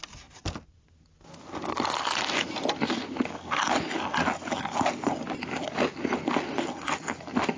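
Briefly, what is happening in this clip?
Close-miked eating of a fried soboro bun, a streusel-topped fried bread with red bean filling. A faint paper rustle comes first as it is taken from its bag.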